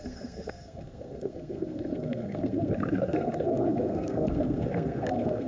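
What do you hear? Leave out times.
A scuba diver's breathing heard underwater: long spells of rumbling, gurgling exhaust bubbles.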